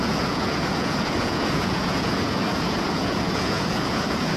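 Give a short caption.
Steady, even rush of surf breaking along a Gulf of Mexico beach.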